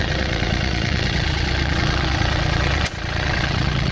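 Yanmar F215D compact tractor's three-cylinder diesel idling steadily in neutral, the engine hot. A sharp click about three seconds in briefly cuts into the sound.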